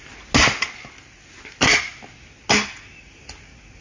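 Wood being chopped: three sharp strikes of a blade into a log, a little over a second apart, then a faint tap near the end.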